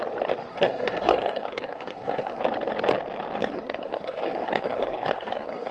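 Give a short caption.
Battery-powered Plarail toy train (a Thomas the Tank Engine model) running along plastic track: a steady motor-and-gear whir with frequent clicks and rattles from the wheels on the track.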